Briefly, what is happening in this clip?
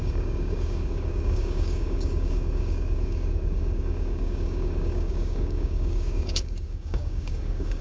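Boat engine running at low speed, a steady low rumble, with water washing along the hull.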